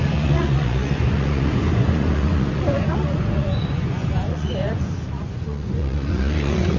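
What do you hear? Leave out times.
Roadside market bustle: people talking and bargaining at a street stall over a steady rumble of passing road traffic and motorbikes.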